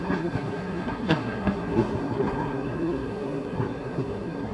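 Historic Ringhoffer tram passing close by, its steel wheels rolling on the rails with several sharp clacks, the loudest about a second in.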